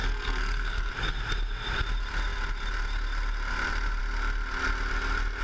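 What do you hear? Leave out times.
Go-kart engine running continuously at speed, its pitch rising and falling through the corners, over a heavy, steady low rumble.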